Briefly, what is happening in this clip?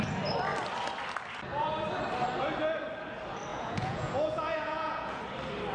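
A live basketball game in an echoing sports hall: the ball dribbled and bouncing on the wooden court, short high sneaker squeaks, and players and spectators shouting throughout.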